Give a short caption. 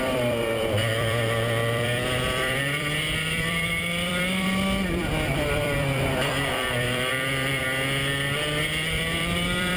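Swedetech HPV2 two-stroke kart engine at race pace, heard onboard: its pitch climbs steadily along each straight and drops sharply each time the driver lifts for a corner, several times over.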